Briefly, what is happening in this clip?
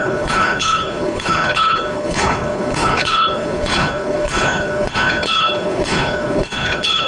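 Hand hammer striking a red-hot mild steel bar on an anvil, drawing a taper. The blows come in a rapid, even rhythm, and each one leaves the anvil ringing.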